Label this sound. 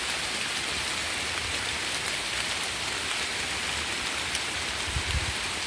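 rain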